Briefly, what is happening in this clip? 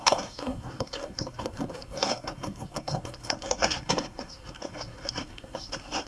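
Handling noise of a plastic LED bulb housing and its LED board being turned in the hands.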